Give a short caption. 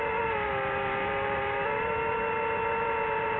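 DJI quadcopter's motors and propellers whirring in flight, a steady multi-tone buzz.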